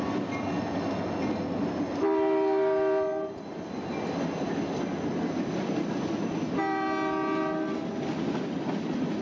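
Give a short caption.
Freight train led by EMD six-axle diesel locomotives passing close at a grade crossing: the lead unit's multi-chime air horn sounds about seven blasts, some long and some short. Between the blasts come the locomotives' diesel engines and wheels clattering over the rails, with a faint rapid dinging from the crossing bell.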